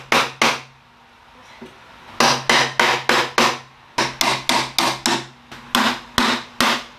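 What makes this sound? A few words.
hammer and chisel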